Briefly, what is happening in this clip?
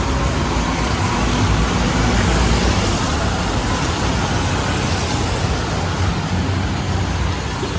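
Steady city road traffic: cars and motorbikes driving past on the street beside the sidewalk, a continuous rush of engine and tyre noise.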